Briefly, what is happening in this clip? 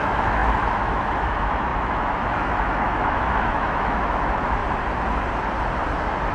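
Steady city street traffic.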